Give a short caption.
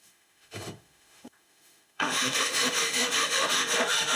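Rapid back-and-forth rubbing strokes in two long bouts, separated by a quiet stretch with a few light clicks and knocks.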